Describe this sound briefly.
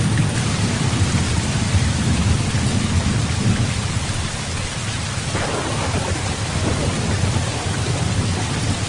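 Heavy rain pouring steadily, with thunder rumbling low underneath and swelling and fading.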